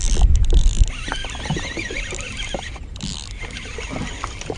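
Wind rumbling on the microphone for about the first second, then scattered light clicks and knocks with a brief splashy hiss as a small sunfish is brought in to the boat on rod and reel.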